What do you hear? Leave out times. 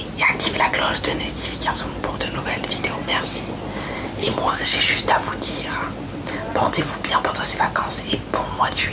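A boy whispering in French close to the microphone, in short phrases with brief pauses.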